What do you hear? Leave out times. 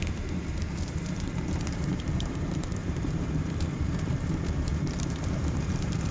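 Wood fire crackling in an open hearth, a steady low rumble with scattered small crackles, over the hiss of an old film soundtrack.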